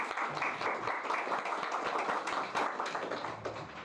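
Audience applauding: many hands clapping at once in a dense, steady patter that eases off near the end.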